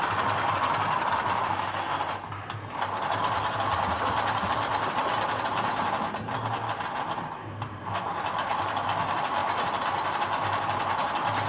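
A lathe spinning a stepped coil-winding former, winding copper wire into motor coils: a steady mechanical whirr over a low hum, dipping briefly twice and cutting off abruptly near the end.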